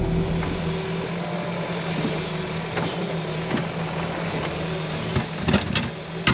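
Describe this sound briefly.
CAT 308E mini excavator's diesel engine running steadily.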